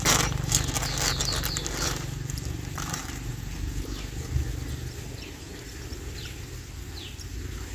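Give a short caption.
Light clicks and clinks of small metal motorbike drum-brake parts being handled and wiped clean, coming irregularly.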